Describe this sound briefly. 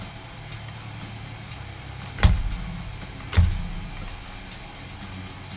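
Computer mouse and keyboard clicks: a few faint scattered clicks.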